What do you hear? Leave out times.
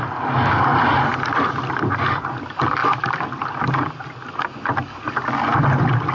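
Sea water rushing and splashing against a Knysna Genius carbon kayak as it moves through waves, surging up and down continuously.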